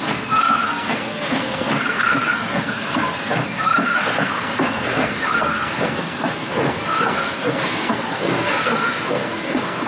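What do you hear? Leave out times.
NSW AD60 class Beyer-Garratt steam locomotive 6029 working past close by, with a steady hiss of steam, regular exhaust beats and clanking of the running gear.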